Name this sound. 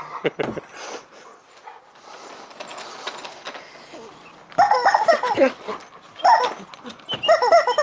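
dog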